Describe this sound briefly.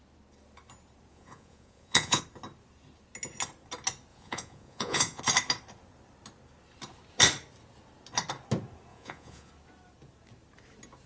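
Scattered metal clinks and knocks of a Harley shovelhead rocker arm and shaft being handled and worked into the rocker box.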